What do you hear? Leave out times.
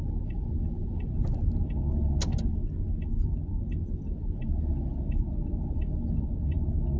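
Steady low rumble of a moving car.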